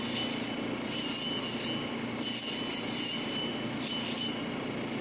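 Cabochon stone held against a wet 220-grit grinding wheel on a cabbing machine, giving a high grinding hiss in four spells of about a second each as the stone is pressed on and eased off, over the steady hum of the machine's motor. The stone comes off the wheel about four and a half seconds in, leaving only the motor.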